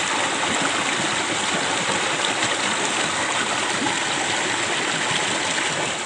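River water rushing between rocks in a steady, unbroken rush.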